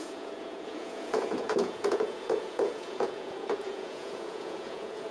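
A quick, irregular run of light clicks and knocks, about ten in two and a half seconds, starting just over a second in.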